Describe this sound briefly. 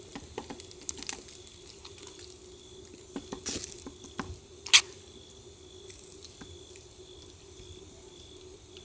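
Outdoor cooking.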